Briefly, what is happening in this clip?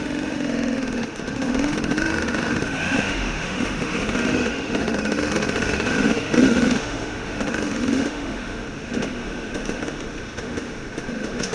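Dirt bike engine revving up and down, the revs rising and falling repeatedly through the gears.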